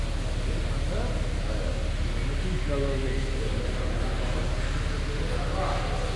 Llega el primer barco con sardinas y los subasteros discuten sobre el precio y la cantidad / First boat arrives with the sardines and people discussing about the price and quantity
Fuengirola, Spain, 18 July